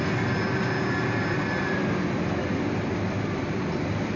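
Flames inside an oak whisky cask being re-charred over a burner: a loud, steady rushing noise.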